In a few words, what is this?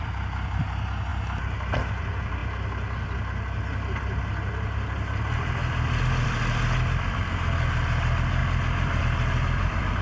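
truck engine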